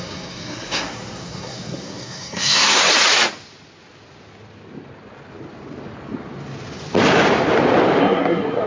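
Funke Kometenschauer 20-gram firework rockets: a loud rushing whoosh lasting about a second that cuts off abruptly, then about four seconds later a sharp bang that rolls on in a long echo with scattered crackling.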